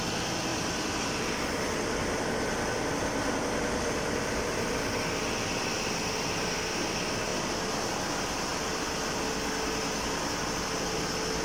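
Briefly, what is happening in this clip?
Steady hum of a ship's engine-room machinery running.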